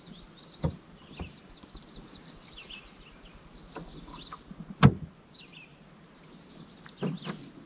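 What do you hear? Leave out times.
Canoe being paddled across calm water: quiet.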